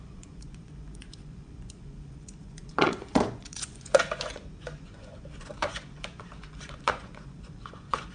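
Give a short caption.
Hands handling a cardboard phone-box insert tray and small accessories: scattered knocks, clicks and rustles.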